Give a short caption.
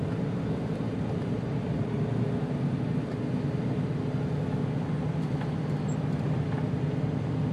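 Truck engine running steadily, heard from inside the cab while the truck moves slowly over a snow-covered road.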